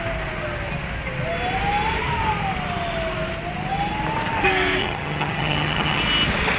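Road traffic noise with a siren-like tone wailing slowly up and down, and a short vehicle horn toot about four seconds in.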